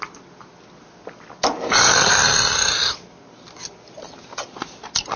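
A loud, breathy exhale of a man just after downing a shot of liquor, starting about two seconds in and fading over a second or so, followed by faint clicks of eating.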